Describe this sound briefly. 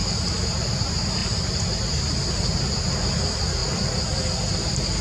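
Steady high-pitched drone of an insect chorus, unbroken throughout, over a low steady background rumble.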